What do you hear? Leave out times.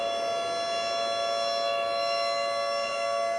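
Outdoor civil-defense warning siren holding a steady, loud two-note wail just after winding up to pitch.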